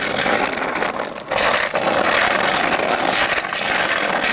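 Skateboard wheels rolling over rough asphalt: a steady, loud rolling hiss that dips briefly about one and a half seconds in.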